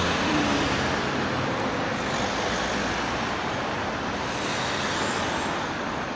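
Steady noise of road traffic passing around a roundabout, an even rush with no single vehicle standing out.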